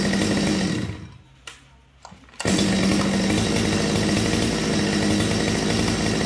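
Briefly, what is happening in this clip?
Stihl 020 two-stroke chainsaw engine test-run after starting.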